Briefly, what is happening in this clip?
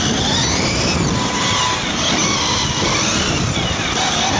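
Onboard sound of a Team Associated B74.1 1/10 electric 4WD buggy racing on carpet. Its electric motor whines, rising and falling in pitch again and again with the throttle, over a steady rumble of drivetrain and tyres.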